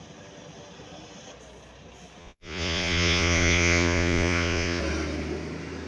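A heavy truck loaded with logs drives past close by: its diesel engine hums at a distance, grows suddenly loud about two and a half seconds in as the truck reaches the camera, then fades as it moves away. A brief sharp knock comes near the end.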